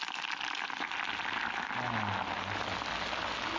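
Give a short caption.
Hot cooking oil sizzling and bubbling as it is poured into a well in a mound of crumbled bread.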